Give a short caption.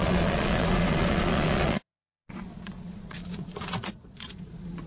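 A steady outdoor noise.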